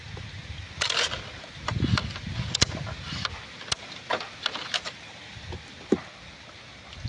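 Water sloshing and splashing as small cups of water are tipped out into a tub, with sharp clicks and knocks from thin plastic cups being handled, over a low wind rumble on the microphone.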